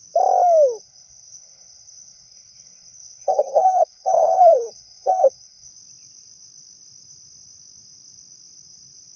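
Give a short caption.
Spotted dove cooing.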